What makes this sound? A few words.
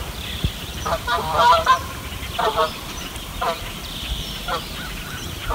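goose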